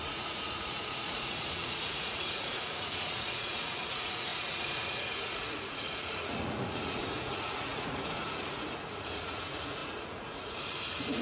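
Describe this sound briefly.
Carousel running, a steady mechanical rumble and hiss of the turning platform and its drive.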